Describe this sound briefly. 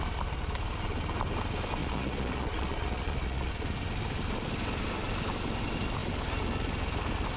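Honda CT125 Hunter Cub's air-cooled single-cylinder four-stroke engine running steadily under way, mixed with wind rush on the microphone.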